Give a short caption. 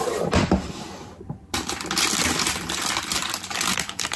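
Plastic food bags crinkling and rustling as they are handled: a bag of pancake mix and a clear plastic bag being opened and worked by hand.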